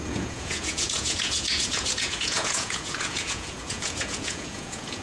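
Wet hands rubbing a bar of homemade herbal soap into a lather: a quick run of soft rubbing strokes that starts about a second in and dies away after about four and a half seconds.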